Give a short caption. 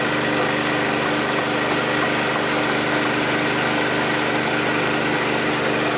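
Steady mechanical drone of a RamAir dryer-vent cleaning system running, its air-driven hose working inside a lint-filled dryer vent.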